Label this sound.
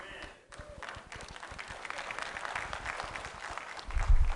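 applause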